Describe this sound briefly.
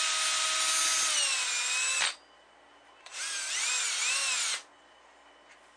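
Milwaukee cordless drill boring a 1/8-inch pin hole through a crepe myrtle wood handle clamped in a vise. The motor whine comes in short bursts that start, stop and change pitch as the trigger is worked.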